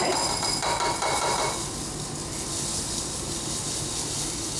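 Coco Pops chocolate puffed rice cereal poured from a stainless steel jug into a ceramic bowl: first a rattle of pieces clicking onto the bowl, then, about two seconds in, a steadier hiss as the stream lands on the growing heap.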